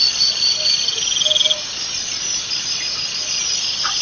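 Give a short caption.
Night insects trilling.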